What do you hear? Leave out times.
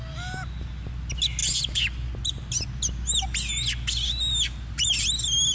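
Rhesus macaques giving short, high squeaks and chirps, many rising in pitch.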